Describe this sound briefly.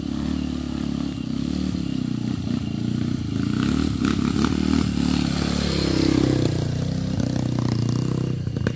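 Several trail motorcycles (dirt bikes) riding past on a muddy track, their engines revving up and down in pitch.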